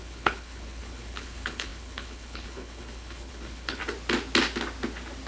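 Scattered small clicks and ticks of stiff plastic panels and small bolts being handled as a bolt is pushed through holes in the panels, with a quick run of louder clicks about four seconds in.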